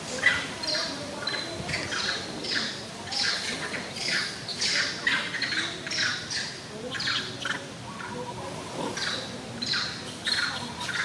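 A quiet run of short, high-pitched chirping calls from an animal, about two a second, with a louder one about half a second in.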